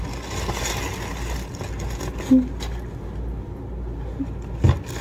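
Tissue paper rustling as hands dig into a small paper gift bag, then a single sharp thump near the end.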